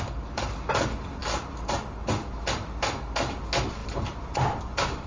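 Chinese cleaver chopping scallions on a wooden cutting board: steady knife strikes, about two or three a second, with one harder strike near the end.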